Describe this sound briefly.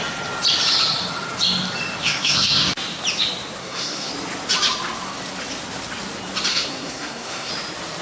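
House sparrows chirping.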